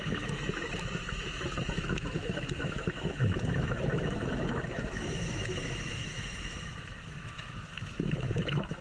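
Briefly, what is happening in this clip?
Scuba regulator breathing heard underwater.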